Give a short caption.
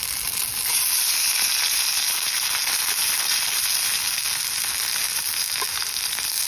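Steady sizzling from a pan on a Trangia methanol stove, cooking breakfast.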